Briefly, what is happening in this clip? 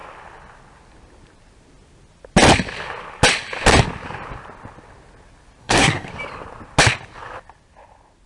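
Rifle shots.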